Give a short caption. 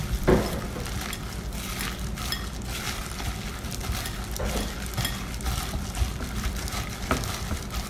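Gloved hands mixing sticky cooked rice, tofu and seaweed in a glass bowl: a soft, continuous crackle and squish of plastic gloves working through the rice.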